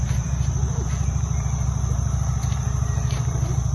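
A steady, high-pitched chorus of insects, heard over a low rumble on the microphone, with a few faint clicks.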